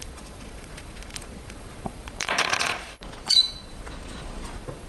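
A masked lovebird nibbling a crunchy snack held in the fingers: light scattered clicks of beak on food, a quick burst of crisp crunching about two seconds in, then one short, sharp, high chirp a second later.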